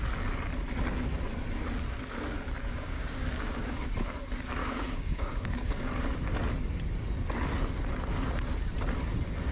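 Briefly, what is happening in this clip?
Hardtail mountain bike rolling fast over a dirt singletrack: steady tyre noise on the loose dirt with irregular rattling from the bike over rough ground, and wind buffeting the chest-mounted microphone.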